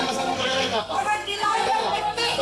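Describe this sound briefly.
Several people talking loudly over one another in an angry argument. The voices overlap so thickly that no single speaker stands out.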